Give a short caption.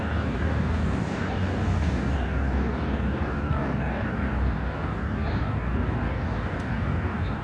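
Steady road traffic rumble from passing cars and buses, a low even hum without distinct events.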